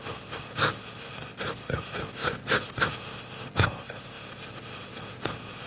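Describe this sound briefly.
Irregular light clicks, knocks and rubbing from someone moving about and handling things.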